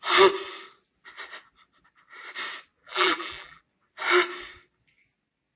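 A person's breathing close to the microphone: about five short, audible breaths roughly a second apart, then a pause.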